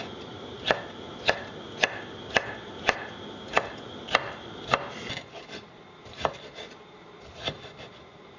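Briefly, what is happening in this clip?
Kitchen knife chopping chonggak kimchi radish on a wooden cutting board.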